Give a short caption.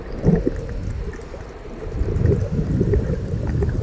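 Shallow water surging over rocks, heard underwater: a low rumble that swells and ebbs with the surge, with faint crackling ticks.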